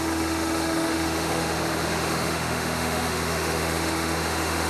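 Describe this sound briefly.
Morbark Tornado 15 brush chipper's engine running steadily at a constant speed.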